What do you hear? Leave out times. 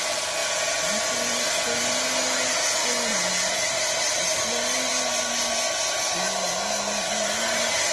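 Handheld hair dryer running steadily, blowing a continuous rush of air over a small dog's coat.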